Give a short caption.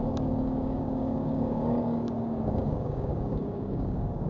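Toyota GT86's 2.0-litre FA20 flat-four engine heard from inside the cabin under hard track driving.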